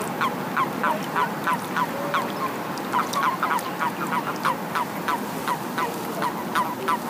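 Chorus of common toads calling in their spawning pond: many short croaks, several a second, overlapping without a break.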